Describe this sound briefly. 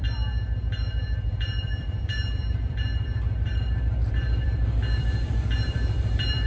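EMD GP38 locomotive's 16-cylinder 645 diesel engine rumbling as it pulls a passenger train slowly past.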